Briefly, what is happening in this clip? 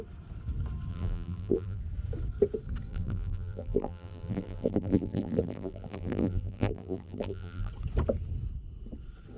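Small boat moving on the water: a low, steady rumble of water against the hull, with many short knocks and clatters of gear on the deck.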